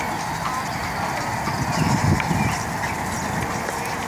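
A horse's hooves trotting on sand arena footing, soft thuds over steady outdoor background noise, with a brief low rumble about halfway through.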